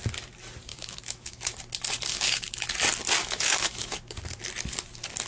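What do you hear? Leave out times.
Basketball trading-card pack wrappers being torn open and crinkled by hand, in irregular bursts of rustling and crackling.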